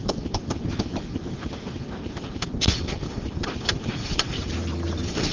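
Classroom room noise: scattered light clicks and knocks, then a steady low hum starts about four and a half seconds in.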